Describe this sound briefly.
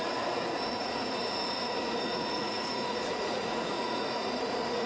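Colliery winding engine running, its large grooved cable drum turning: a steady machine whine of several held high tones over even mechanical noise.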